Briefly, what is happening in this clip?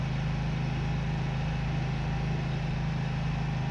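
Wood-Mizer board edger running steadily, its engine droning under the whine of the spinning saw blades as cedar boards are edged.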